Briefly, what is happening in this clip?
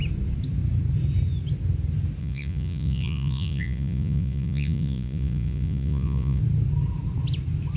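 Many short, high bird chirps and quick down-sweeping notes throughout, over a steady low rumble, with a faint steady high whine.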